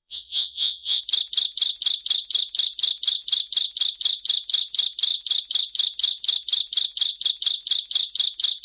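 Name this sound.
prinia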